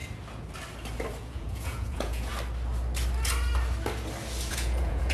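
Fired clay bricks knocking and clinking against each other as they are picked from a pile, several sharp strikes, some ringing briefly, over a steady low rumble.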